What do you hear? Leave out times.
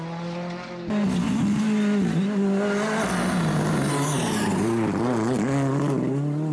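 Ford Fiesta R5 rally car's turbocharged four-cylinder engine, revved hard and lifted again and again as it drives a stage.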